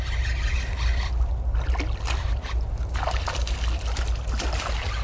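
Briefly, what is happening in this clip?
Water splashing and sloshing irregularly as a hooked fish thrashes at the surface while it is played in, over a steady low rumble.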